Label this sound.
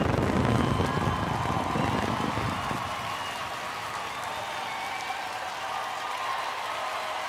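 fireworks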